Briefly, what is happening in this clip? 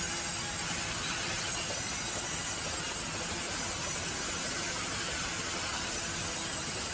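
Large vertical band saw running in a sawmill, its blade sawing a log into planks: a steady, loud hiss and whine of machinery that does not let up.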